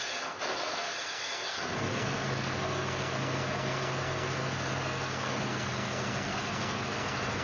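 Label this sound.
mower engine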